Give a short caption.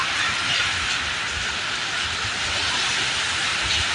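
Heavy rain pouring steadily onto a flooded courtyard: a dense, even hiss with scattered drop splashes.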